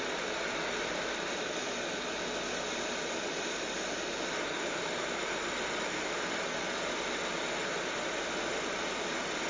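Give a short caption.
Hot air rework station blowing a steady rushing hiss while reflowing a MOSFET back onto a laptop motherboard.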